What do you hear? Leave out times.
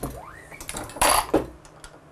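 A Hornady Lock-N-Load AP progressive reloading press cycled by hand. Sharp metal clacks come with each stroke.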